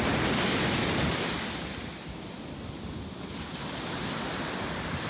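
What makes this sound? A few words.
ocean waves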